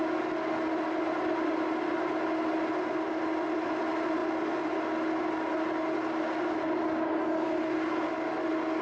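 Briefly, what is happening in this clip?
Machinery of a BC Ferries Salish-class ferry running with a steady hum: one strong, unchanging tone with overtones above it, with no rise or fall in pitch or level.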